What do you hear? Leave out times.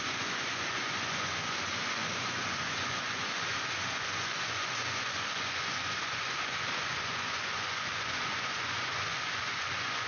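Steady rain falling, an even hiss of drops, with a thin steady tone underneath.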